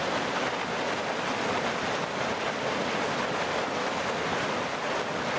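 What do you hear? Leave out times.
Creek water rushing over a rock ledge in a small rapid: a loud, steady whitewater rush.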